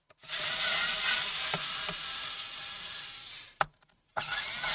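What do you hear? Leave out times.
Electric screwdriver backing Phillips screws out of a laptop's bottom cover.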